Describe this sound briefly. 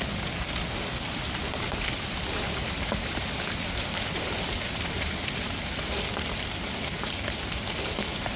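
Scattered raindrops ticking now and then at irregular moments over a steady low background hiss of the wet outdoors after rain.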